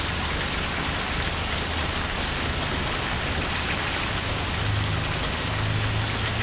Birdwood Rd, Cambridge, UK - City Thunderstorm
Thunderstorm recorded from garden under shelter. Birds singing and searching for food, passing traffic and general street noise can be heard.
Zoom F1 and Zoom XYH-6 Capsule
United Kingdom, June 2020